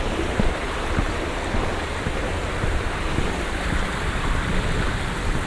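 Footsteps walking at an even pace on a paved path, faint regular steps about twice a second, over a steady rushing outdoor noise.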